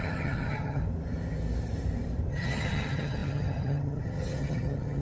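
A woman breathing slowly and audibly in and out while holding a side plank, about two full breaths.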